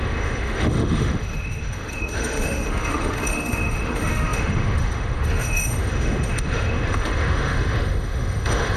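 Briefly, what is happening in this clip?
Mountain bike running fast down a rough downhill trail.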